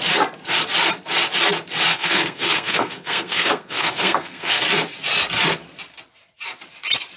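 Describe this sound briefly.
Handsaw cutting a wooden board. It starts with scattered short strokes.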